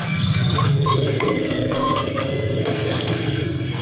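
Crisp fried crackers being swept by hand off a wooden board into a paper wrapper: light scraping and paper rustling with scattered small clicks, and one sharp click about three seconds in, over a steady low hum.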